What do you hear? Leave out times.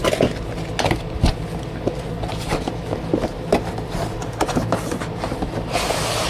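Cardboard box being handled and opened: scattered taps, clicks and rustles of the cardboard.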